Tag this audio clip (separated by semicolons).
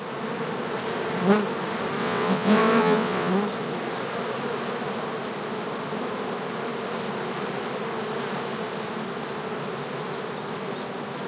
beekeeping; bee-yard; britany; buzz; buzzing; insect; nature